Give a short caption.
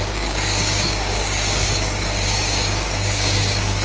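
Automatic syringe assembly machine running: its rotary star-wheel turrets turning with a steady mechanical whir, a regular repeating clatter and a hiss of pneumatic air.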